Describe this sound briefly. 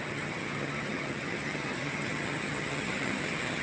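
Sea surf washing steadily on the shore.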